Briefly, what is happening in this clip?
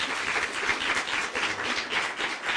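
Audience applauding, breaking out all at once as a dense patter of many hands clapping.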